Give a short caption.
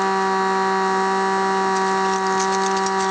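Compact tractor running at a steady speed, heard as an even pitched hum with overtones.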